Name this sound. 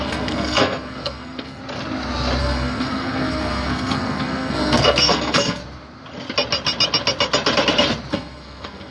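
hydraulic breaker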